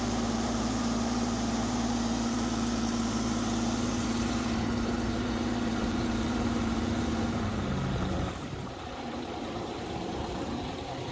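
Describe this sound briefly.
Prochem Apex truckmount carpet-cleaning unit running on its Kubota WG750 three-cylinder gasoline engine, a steady, loud engine hum.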